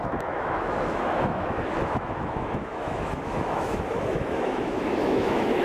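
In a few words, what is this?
jet engine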